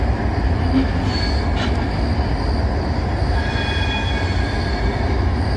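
Regional passenger train rolling slowly over curved points with a steady low rumble, its wheels squealing thinly on the curves, most clearly from about three to four and a half seconds in.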